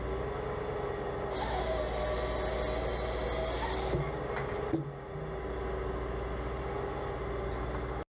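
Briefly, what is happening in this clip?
Bobcat T300 compact track loader's diesel engine running steadily under load as the machine lifts and carries a log, with a steady whine over the engine.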